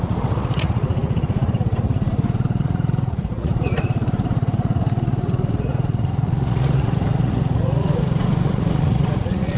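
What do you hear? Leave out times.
Wind rushing over a bicycle-mounted action camera's microphone with tyre noise as the bike rolls along asphalt.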